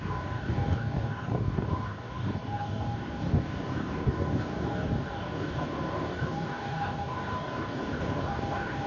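Two-tone emergency-vehicle siren alternating between a high and a low note about every half second, with a faster repeating chirp above it, over the low rumble of city traffic and engines.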